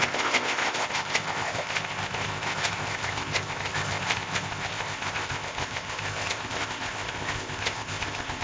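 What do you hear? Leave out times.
3D-printed pulse motor with coupled plastic cones spinning, giving a steady hum over a fast rattling clatter from the cones cogging and the base vibrating.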